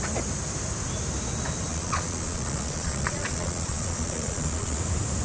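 Cicadas buzzing steadily in a high, even drone over a low background rumble, with a few faint short chirps.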